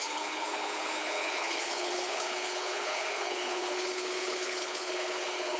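Power Plus electric stand mixer running steadily at speed, its beaters creaming butter and sugar in a stainless steel bowl: a steady motor whine.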